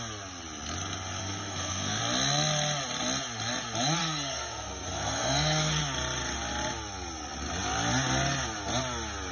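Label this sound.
chainsaw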